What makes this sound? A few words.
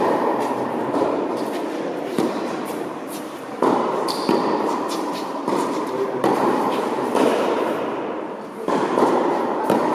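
tennis ball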